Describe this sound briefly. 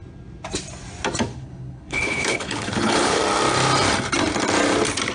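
Programmable automatic label sewing machine cycling: a few sharp clicks as the work clamp is set.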